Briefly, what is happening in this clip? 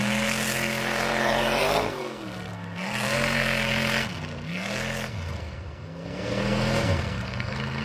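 Mega truck engine revving hard over and over.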